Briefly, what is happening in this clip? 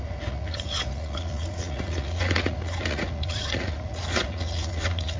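A spoon scraping soft frost off the inside of a freezer compartment, in bursts of gritty scraping.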